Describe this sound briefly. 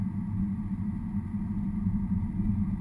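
Car driving at a steady, low speed, heard from inside the cabin: a continuous low rumble of engine and tyre noise.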